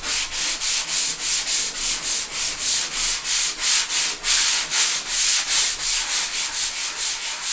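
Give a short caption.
Rusty steel stovepipe section being sanded by hand with sandpaper to strip the rust: a quick, even run of scratchy back-and-forth strokes.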